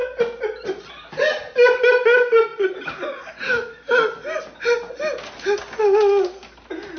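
Men laughing in repeated short bursts.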